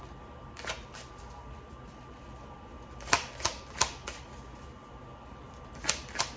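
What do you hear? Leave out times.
A deck of tarot cards shuffled by hand, cards passed and slapped from one hand to the other.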